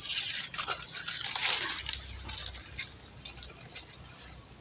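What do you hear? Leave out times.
Insects chirring steadily in a high, unbroken drone, with a few faint rustles now and then.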